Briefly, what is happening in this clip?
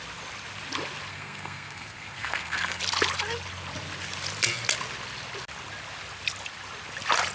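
Water splashing and sloshing as hands work in shallow river water at a bamboo-stake fish trap.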